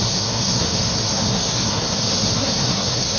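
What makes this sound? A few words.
ambient noise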